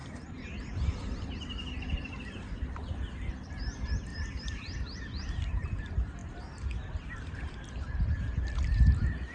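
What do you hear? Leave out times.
Riverside outdoor ambience: birds calling off and on in short chirps, over low rumbling noise that swells and fades several times.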